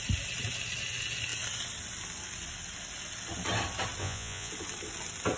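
NY strip steaks searing in olive oil in a hot frying pan: a steady sizzle. A couple of sharp clicks near the start.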